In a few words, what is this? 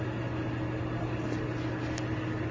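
hum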